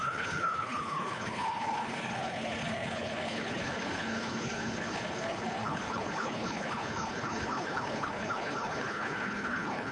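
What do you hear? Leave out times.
A vehicle siren wailing in a slow rise and fall.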